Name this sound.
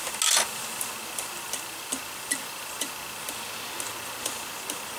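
sauce bottle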